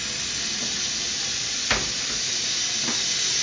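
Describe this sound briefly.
Loewe Opta Moderna 1783 W valve radio hissing with static between stations. The hiss rises and falls, with faint steady whistles and a few sharp clicks in it.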